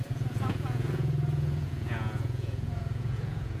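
An engine running close by, a steady low pulsing drone that swells about a second in and then eases, with brief snatches of speech over it.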